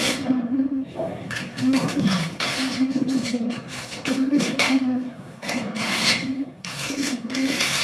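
Steel trowel scraping and clinking against ceramic skirting tiles and the mortar in their joint, in irregular short strokes, with one sharp knock near the end.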